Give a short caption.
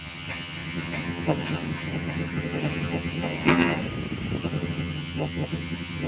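Hands scrubbing a shampoo-lathered small dog's wet fur: irregular rubbing and squishing over a low rumbling noise.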